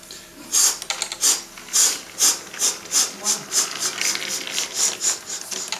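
Model train running along its track: a rapid, slightly uneven series of mechanical clicks, about four or five a second, over a light rattle of the locomotive's gears and wheels.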